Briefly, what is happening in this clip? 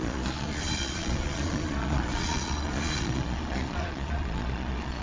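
Heritage train carriages rumbling around a curve, their wheels squealing against the rails in several long spells of high, steady squeal.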